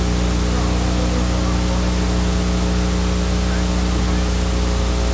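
Steady electrical mains hum with a few higher overtones over a constant hiss: a soundless stretch of the footage, with no game sound.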